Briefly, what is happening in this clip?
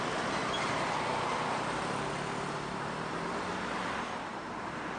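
Road traffic on a city street: car and motorbike engines and tyre noise passing steadily.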